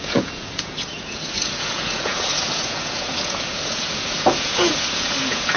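Oil bubbling and sizzling around a ring of sel roti batter frying in a wok, from about one and a half seconds in. A sharp knock comes about half a second in, and near the end a loud, steady, high whistle-like tone cuts in.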